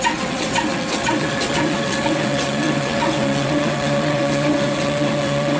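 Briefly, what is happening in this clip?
Old Ruston Hornsby stationary engine running a flour mill (chakki).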